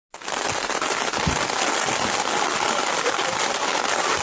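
Floodwater rushing in a steady, noisy wash with a fine crackling grain, cutting in under half a second in.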